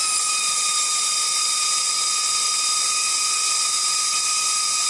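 Pneumatic air ratchet running at full speed, a steady high whine over a loud hiss of exhaust air, spinning out bolts that have already been broken loose.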